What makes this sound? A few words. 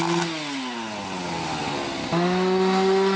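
chainsaw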